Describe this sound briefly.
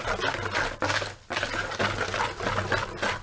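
Wire balloon whisk beating a thick yogurt marinade in a plastic bowl.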